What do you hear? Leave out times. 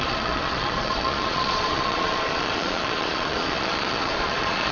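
Airbus A350-1000's Rolls-Royce Trent XWB turbofans at takeoff thrust during the takeoff roll and climb-out. The sound is a steady rush of jet noise with several high, steady whining tones running through it.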